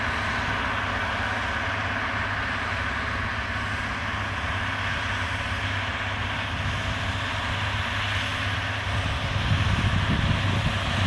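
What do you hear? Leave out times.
John Deere tracked tractor's diesel engine running steadily under load while pulling a disc harrow.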